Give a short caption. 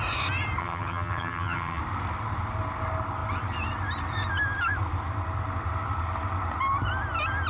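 Peregrine falcon chick giving repeated short, rising-and-falling begging calls while being fed, over a steady low hum.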